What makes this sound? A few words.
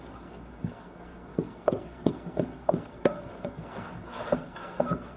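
mixing bowl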